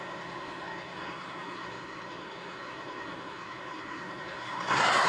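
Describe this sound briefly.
Detroit Diesel 8V92 turbocharged two-stroke V8 diesel of an Oshkosh M1070 HET tractor idling steadily.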